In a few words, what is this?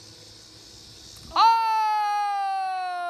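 child yell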